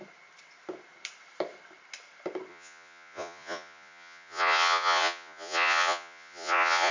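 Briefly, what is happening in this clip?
Ceramic-coated kitchen knife halving green grapes on a wooden cutting board.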